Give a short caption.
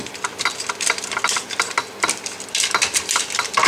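Plastic parts of a large transforming robot toy, an enlarged knockoff of the MPM-03 Bumblebee figure, being handled and folded: an irregular run of clicks, clacks and light rattles as panels and joints are moved and pressed into place.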